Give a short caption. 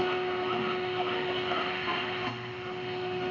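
Audio from the R-326M receiver tuned to a medium-wave AM station.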